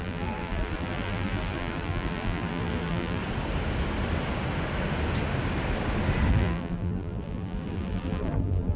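Steady rushing outdoor city noise of traffic and wind on the microphone, dropping off suddenly about six and a half seconds in.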